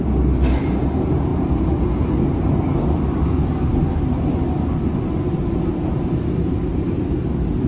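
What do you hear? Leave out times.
Berlin U-Bahn train running into an underground station and slowing to a stop, a steady low rumble of wheels on rails that echoes off the station walls.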